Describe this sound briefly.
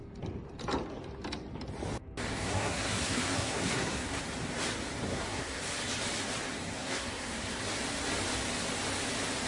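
Hailstones pelting a wooden dock, railing and lake surface in a rapid crackle of small impacts.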